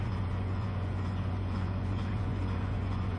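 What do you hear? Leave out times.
Steady low machine hum from the film scanner's motors and cooling, unchanging throughout.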